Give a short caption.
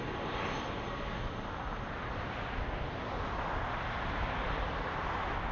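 Boeing 747 freighter's four jet engines running at taxi power as the jet moves along the taxiway: a steady, loud rumble and rush.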